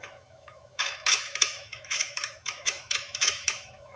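Light metallic clicking of the front axle bolt and washer being threaded onto a fat-tire e-bike's front hub by hand. The clicks come in a quick run of about four a second, starting about a second in and stopping shortly before the end.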